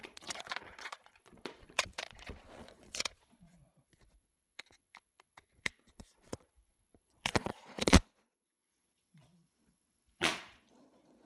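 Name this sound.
handling noise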